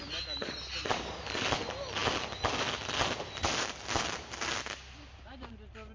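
Fireworks going off in a rapid run of crackles and pops, densest about three to five seconds in and thinning near the end. A thin whistle sounds through the first second or so.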